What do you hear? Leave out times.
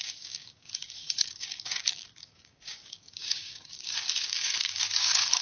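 Packaging being handled and rummaged.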